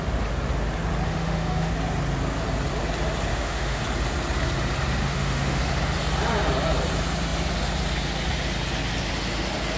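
A steady low mechanical hum over a constant noisy background, with faint voices audible around the middle.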